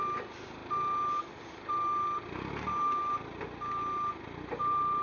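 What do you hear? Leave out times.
Toyota propane forklift's backup alarm beeping at an even pace over its running engine, which revs up in surges.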